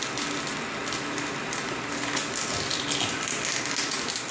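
Corn puff extruder running: a steady, crackling hiss as the hot corn-meal tube is pushed out through the heated die, with a faint hum that comes and goes.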